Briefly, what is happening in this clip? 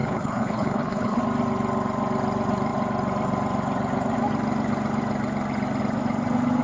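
Kubota B2441 compact tractor's three-cylinder diesel engine running steadily under heavy load as the tractor labours through deep mud on cage wheels.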